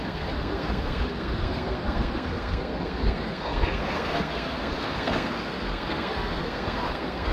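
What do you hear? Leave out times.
Seaside ambience: wind on the microphone and a steady wash of sea noise, with faint, distant voices of people on the beach and in the water.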